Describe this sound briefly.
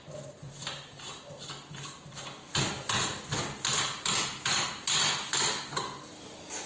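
Gloved hands spinning the loosened nut off a shock absorber strut clamped in a vise.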